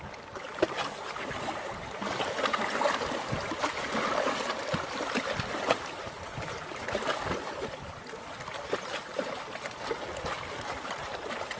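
Small sea waves lapping and splashing against shoreline rocks: a continuous wash broken by many small splashes and trickles, swelling for a few seconds near the start.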